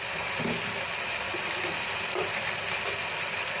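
Chopped spring onions and spices frying in oil in a kadhai: a steady sizzle, with a few short clicks.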